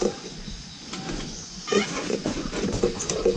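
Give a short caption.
Motorcycle rolling slowly down a steep rocky dirt track: irregular crunching and knocking of the tyres and suspension over loose stones and gravel, with a low rumble underneath.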